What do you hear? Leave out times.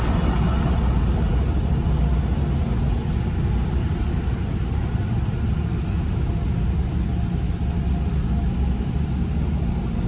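Automatic car wash machinery running, heard from inside the car's cabin.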